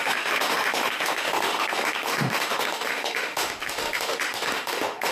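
Applause: many hands clapping at once in a dense, continuous patter that thins a little toward the end.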